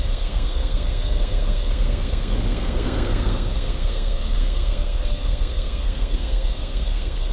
Birds and Cicada sound, train runs through, Traffic sound, Factory sound, Insects